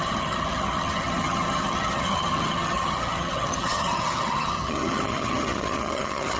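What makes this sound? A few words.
bulldozer engine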